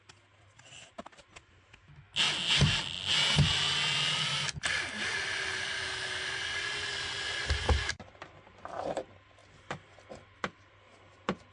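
Cordless drill running at a steady high whine in two long spells, about six seconds in all, with a momentary stop between them. Small handling knocks come before and after.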